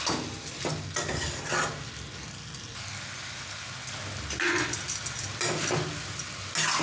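Spatula scraping and stirring diced vegetables in a steel kadhai, in irregular strokes, with a quieter stretch in the middle and louder scrapes from about four and a half seconds in. A light sizzle of the vegetables cooking in the pan runs underneath.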